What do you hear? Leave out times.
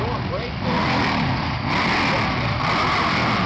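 Several racing superbike engines running together in a loud, steady din, their pitch swinging up and down as they rev, with people's voices close by.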